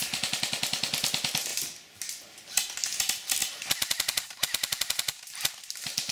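Airsoft guns firing in rapid full-auto bursts, a fast even clatter of shots: one long burst at the start, several shorter bursts in the middle, and another near the end.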